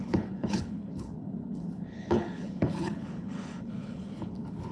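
Knife trimming a venison roast on a plastic cutting board: the blade scrapes through the meat and knocks sharply against the board a few times, loudest a little past two seconds in.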